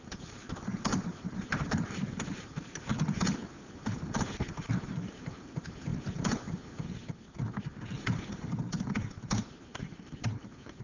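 Typing on a computer keyboard: irregular key clicks, several a second, with a few louder strokes among them.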